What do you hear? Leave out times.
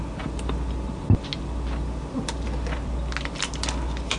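Light clicks and taps of food and utensils set down on a ceramic plate while a salad is assembled.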